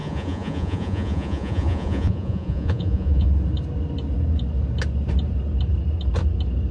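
Vehicle running with a steady low rumble. Partway through comes a run of light, regular ticks, about two or three a second, with a few sharp clicks among them.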